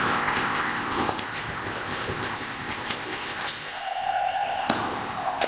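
Ice hockey rink sounds: a steady background of arena noise broken by sharp clicks of sticks and puck on the ice, with one held shout about three and a half seconds in.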